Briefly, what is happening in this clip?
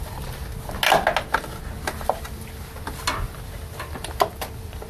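Scattered sharp clicks and knocks as a propane regulator's plastic protective cover and its fittings are worked by hand.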